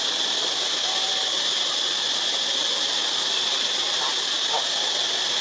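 Steady, high-pitched drone of forest insects, one even whine that holds unchanged throughout. A few faint brief calls sound lower beneath it.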